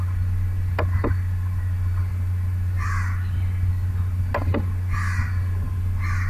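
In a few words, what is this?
mouse click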